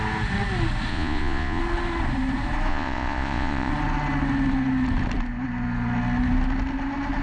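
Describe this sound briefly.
Sportbike engine at high revs, heard from a camera mounted on the bike. Its pitch climbs under acceleration and drops abruptly at several gear changes, and it falls and rises again through the corners.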